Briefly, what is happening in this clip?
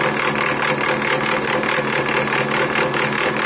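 Homemade four-axis CNC machine milling a spinning wooden blank with a 6 mm two-flute flat-end mill: a steady motor whine that pulses fast and evenly.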